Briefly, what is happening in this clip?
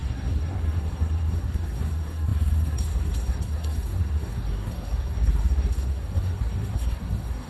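Steady low outdoor rumble with faint jingling, as of dog collar tags, while dogs play on gravel.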